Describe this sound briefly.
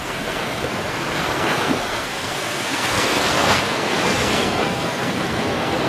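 Small ocean waves breaking and washing up a sandy beach.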